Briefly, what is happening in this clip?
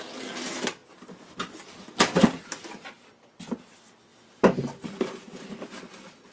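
Cardboard box being opened by hand: uneven scraping and rustling of the lid and flaps sliding and folding, with a few sharp knocks.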